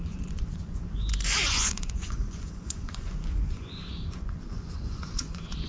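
A short rasping zip, about a second in, of a plastic zip tie being pulled through its ratchet to fasten the wire at the base of the pole, followed by a few small clicks of handling. Faint chirps sound now and then in the background.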